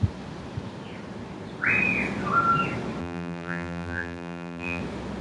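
A bird calling: a burst of short whistled chirps about one and a half seconds in, followed by a few brief chirps. A soft knock comes just before.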